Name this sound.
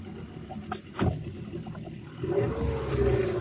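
outboard motor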